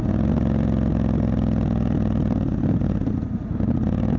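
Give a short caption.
Triumph Scrambler 1200 XC's parallel-twin engine running under way, heard from the rider's seat.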